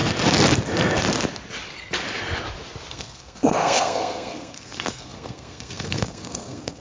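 Footsteps on a concrete shop floor, then scattered light clicks and knocks of small metal brake parts being handled at a UTV's front brake caliper.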